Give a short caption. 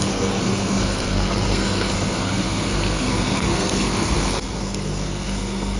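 Urad dal vada deep-frying in hot oil in a cast iron kadai: a steady sizzling and bubbling, with a few faint clicks.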